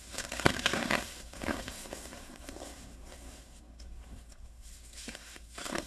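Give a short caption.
Compacted baking soda moulded into pyramid blocks, crushed and crumbled by bare hands. It crunches in irregular louder bursts, with softer powdery crumbling in between.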